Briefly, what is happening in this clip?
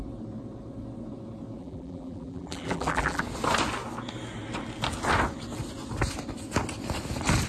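Steady low room hum with a few faint steady tones.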